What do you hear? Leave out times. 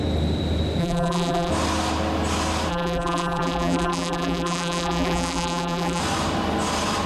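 Diesel telehandler driving past close by, its engine a steady low rumble.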